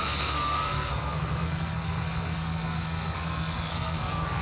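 Motor and propeller of a radio-controlled Focke-Wulf Fw 190 model plane in flight, a thin whine that is loudest about half a second in and falls in pitch as the plane passes close, then carries on fainter and steadier.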